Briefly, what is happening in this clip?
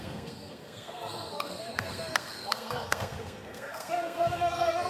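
Indoor basketball game: voices calling out across the gym and a basketball bouncing on the hardwood court, echoing in the large hall.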